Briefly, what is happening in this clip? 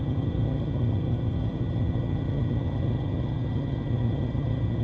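Cabin noise of a Boeing 737-800 in flight, heard at a window seat: its CFM56-7B turbofan engines running steadily, a deep rumble with several steady whining tones on top.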